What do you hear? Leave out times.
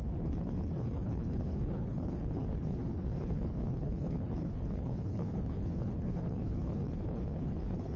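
Cabin noise of a Boeing 767-300ER climbing after takeoff: its jet engines and the airflow heard from inside the cabin as a loud, steady low rumble.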